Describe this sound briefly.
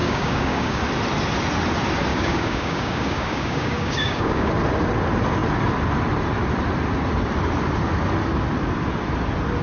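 Steady city road traffic: a continuous wash of passing cars on a busy multi-lane road.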